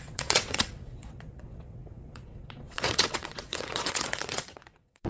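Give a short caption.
Plastic food packaging crinkling and rustling as packets are handled inside an opened cardboard delivery box, with cardboard flaps and tape giving sharp rustles and tearing noises in irregular bursts.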